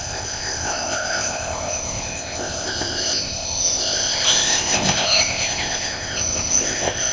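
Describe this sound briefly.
Electric motor and gear drivetrain of an RC rock crawler on a GSPEED TGH-V3 Enduro chassis whining under throttle as it crawls up rock, the pitch rising and falling with the throttle.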